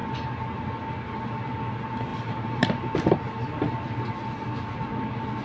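Steady room hum with a constant high whine; a few light clicks and knocks about two and a half to three and a half seconds in.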